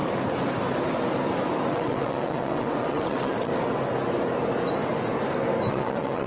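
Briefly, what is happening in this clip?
Steady wind noise and water, with a faint steady engine hum underneath.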